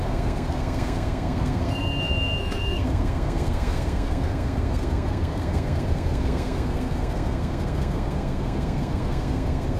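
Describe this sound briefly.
Cab of an M62 diesel locomotive running light at speed: its two-stroke V12 diesel engine runs steadily under the clatter of wheels on rail.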